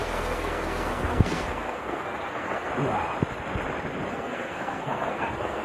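Sea surf washing and breaking over a rocky shore, with wind buffeting the microphone.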